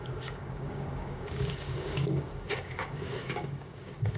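Hands handling a vape pod device and its cardboard packaging: soft rustling with a few light clicks and taps, the loudest a little over two seconds in.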